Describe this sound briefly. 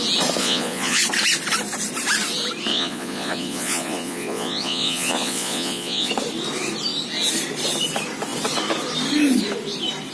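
Handling noise of a laptop being turned over in the hands: scattered rustles and light taps and knocks on its casing.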